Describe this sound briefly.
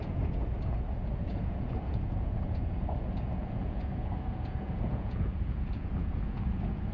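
Toyota Land Cruiser 76 driving on an unpaved gravel track: a steady low rumble of engine and tyres on gravel, with faint ticks of stones.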